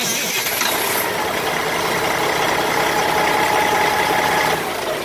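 Caterpillar 3406C 14.6-litre diesel of a fire engine being started off a lithium jump starter: a sharp clunk as the starter engages, then the engine catches and runs steadily for a few seconds before it starts to die away near the end.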